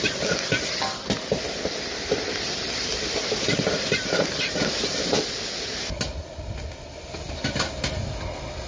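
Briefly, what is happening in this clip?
Chicken gizzards sizzling in a frying pan while a utensil stirs and scrapes them, with many quick clicks.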